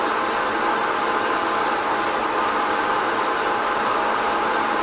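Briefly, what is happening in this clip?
A steady hum with hiss and a faint high whine, unchanging throughout.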